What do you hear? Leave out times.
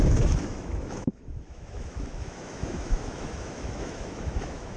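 Ocean surf with wind buffeting the microphone.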